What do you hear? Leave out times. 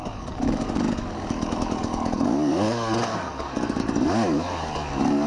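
Dirt bike engine revving up and down repeatedly, its pitch rising and falling in short surges as the bike works over rough, rocky ground.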